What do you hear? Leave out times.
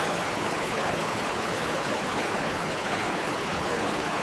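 Steady rushing of wind on the microphone outdoors, with faint voices in the background.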